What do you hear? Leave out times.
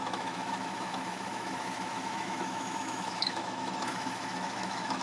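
Drill press running steadily with its bit boring down into a wooden block, a steady motor whine with a steady hum beneath.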